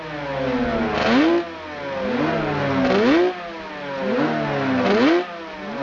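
Motorcycle engine being revved in repeated blips. Each blip rises sharply in pitch and falls back, and the three strongest come about two seconds apart.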